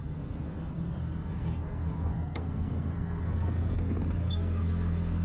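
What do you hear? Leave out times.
Yamaha Aerox 155 scooter's single-cylinder engine under way.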